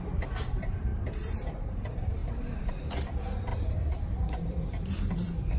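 Fusee wall clock's pendulum movement ticking, over a low rumble.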